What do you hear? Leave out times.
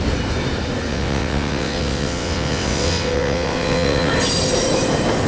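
Double-stack container train's well cars rolling past, a loud steady rumble of steel wheels on rail. High-pitched steel-on-steel squeals come and go over it.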